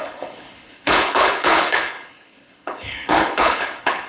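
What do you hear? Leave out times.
Metal loaf pan full of batter being knocked down on the countertop, a run of sharp knocks in two bursts of four or five, to settle the batter in the pan.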